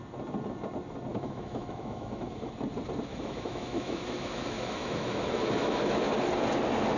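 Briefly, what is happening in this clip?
Steady rushing of a touchless car wash gantry's jets against the car body, heard from inside the cabin.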